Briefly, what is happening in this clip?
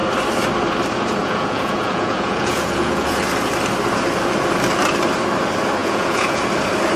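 Lock forming machine running, its motor-driven forming rollers rolling galvanized sheet metal into a drive-cleat strip: a steady mechanical whir with metal rattle.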